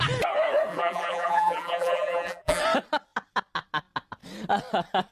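A dog crying out in high, wavering yelps and whines for about two seconds. After a sudden break comes a fast run of short, sharp sounds, about five a second.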